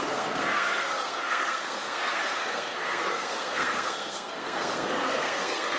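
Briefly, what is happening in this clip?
A Deutsche Bahn Intercity train of passenger coaches rushes past at speed with a dense rushing rumble.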